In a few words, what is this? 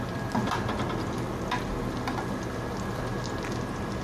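frying food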